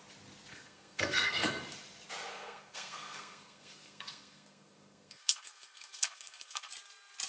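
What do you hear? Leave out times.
Hand ratchet clicking and clacking on steel torque-plate bolts on an engine block, with metal tool knocks.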